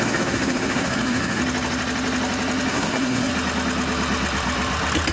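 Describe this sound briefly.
Deutz diesel engine of a homemade tractor running on test, driving its V-belt pulley drive.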